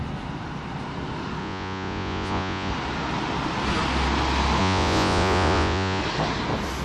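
A van drives past close by, its engine and tyre noise building to a peak about four and a half to five and a half seconds in and then fading, over steady city traffic noise.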